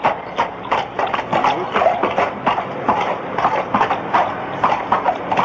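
Horses' hooves striking a paved road at a walk: a steady, even clip-clop of about three hoof strikes a second.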